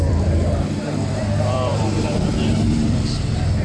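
Engines of two classic sports cars, a dark open racing car and a silver Jaguar E-type, running at low speed as they pass, a steady low rumble. Spectators talk close by over it.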